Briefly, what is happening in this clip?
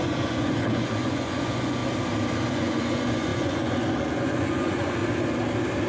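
Hitachi ZX-210 excavator's diesel engine running steadily under working load.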